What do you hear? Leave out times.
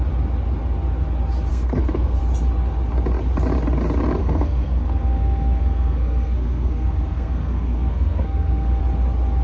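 Steady low rumble throughout.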